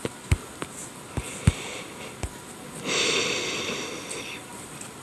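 A few light taps on a touchscreen, then a long breath through the nose close to the microphone, a hissing sniff or exhale of over a second that starts about two and a half seconds in.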